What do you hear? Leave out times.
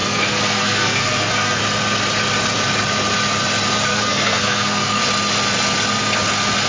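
John Deere 200C LC excavator's diesel engine running steadily under working load as the machine digs and tracks over the dirt pile, a deep even hum with a thin steady whine above it for much of the time.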